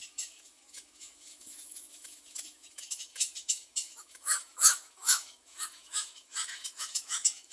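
Black-crowned night herons at the nest giving a rapid series of short, clicking calls. The calls start about two and a half seconds in and are loudest around the middle.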